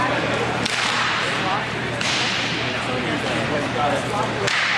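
Sharp cracks of hockey sticks hitting the puck and the floor during street hockey play: three loud ones, about a second in, a couple of seconds in, and near the end, over a steady low hum.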